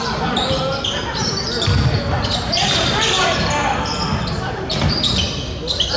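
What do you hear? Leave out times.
Basketball dribbled on a hardwood gym floor, repeated bounces amid the shouts and calls of players and spectators, echoing in a large gymnasium.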